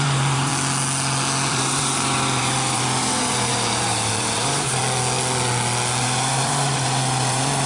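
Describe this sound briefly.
Ford TW-25 tractor's diesel engine running hard under full load as it pulls a weighted sled.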